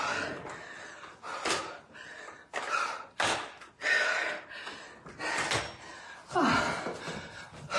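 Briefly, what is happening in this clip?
A woman breathing hard under exertion.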